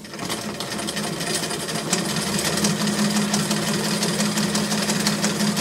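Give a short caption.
Bernina electric sewing machine stitching a seam. A few light clicks come first.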